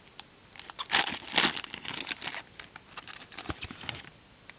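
Foil wrapper of a Topps baseball card pack being torn open and crinkled in the hands, loudest about a second in, then lighter crinkles that stop about four seconds in.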